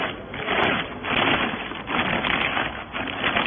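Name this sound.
plastic bag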